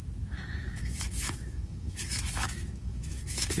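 Paper baseball cards sliding against each other as they are shuffled through a stack in the hand: a handful of faint, brief scratchy swipes.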